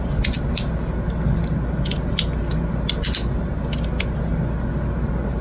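Magnetic fidget slider clicking as its plates are shuffled and slid in the hand: scattered soft clicks at irregular intervals, with a quick cluster of three sharper clicks a little past halfway.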